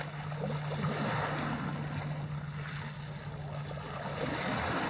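Small sea waves lapping and washing over a pebble beach, the water swirling and splashing among the stones. The wash swells twice, about a second in and more strongly near the end.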